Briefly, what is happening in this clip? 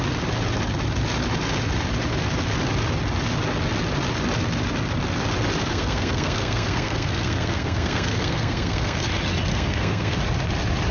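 Heavy rain hitting the roof and windows of a moving car, heard inside the cabin over a steady low rumble of tyres on a wet road.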